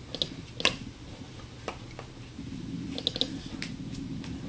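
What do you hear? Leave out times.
Irregular soft clicks and taps from the hands and clothing of a person signing, with hands meeting and cloth rubbing, over a faint room hum.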